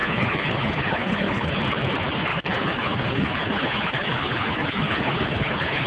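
Loud, steady din of motor-driven strip-processing machines running while material is fed through them. The sound cuts out for an instant about two and a half seconds in.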